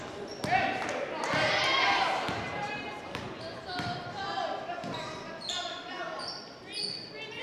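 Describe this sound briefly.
A basketball bouncing on a hardwood gym floor again and again during play, under the steady talk of spectators and players in a large gym.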